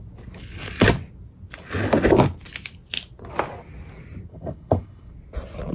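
Blue painter's tape being peeled off a plastic cutting mat, in short tearing, crinkling pulls. A sharp knock about a second in is the loudest sound, with smaller clicks later.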